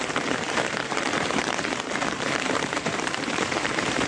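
Steady rain falling, a dense patter of drops.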